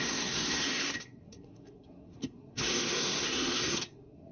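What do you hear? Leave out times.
Impact wrench hammering the bolts of an off-road wheel's beadlock ring, in bursts.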